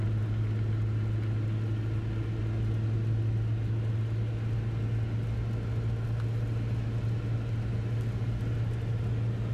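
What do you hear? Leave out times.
A car being driven, heard from inside the cabin: a steady low engine hum with tyre noise on a wet road.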